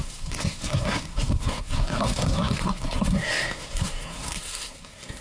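Irregular rustling, crinkling and crackling of a waterproof poncho being handled and shifted over dry oak leaves.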